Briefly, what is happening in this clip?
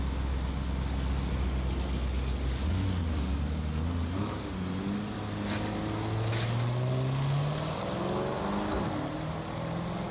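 Sports car engine running with a deep steady note.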